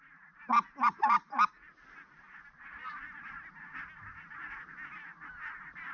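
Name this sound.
goose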